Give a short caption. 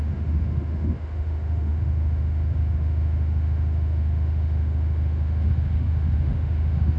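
Red POLREGIO electric multiple unit approaching and passing on the electrified line.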